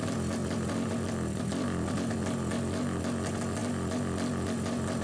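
Honda GL Pro single-cylinder four-stroke drag-bike engine, bored up to 225cc, running stationary through an open racing exhaust, its note wavering up and down about three times a second.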